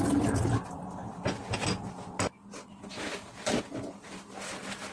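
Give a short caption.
Kitchen tap running into a stainless steel sink, the stream splashing over a piece of dried beef turned in the hands as it is rinsed.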